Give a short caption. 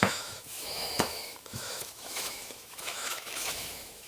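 Brown kraft paper rustling as hands press and pat it flat over dyed polycarbonate lure lips to blot them dry, with a few soft thumps of hands on the table.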